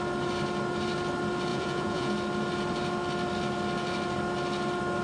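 Grizzly G0458Z open-end drum sander and its dust collector running steadily together: a constant machine hum with a few steady whine tones over rushing air.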